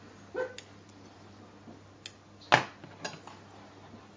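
A few light clicks and taps of metal tweezers and fingers against the Elna L4 overlocker's metal looper parts and thread guides while threading a looper. About five short clicks, the loudest near the middle.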